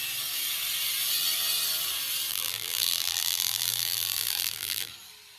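Corded angle grinder with a cut-off wheel cutting into the steel panel of an ATM cabinet near its lock: a loud, steady grinding hiss over the motor's hum. The cut stops about four and a half seconds in and the sound drops away.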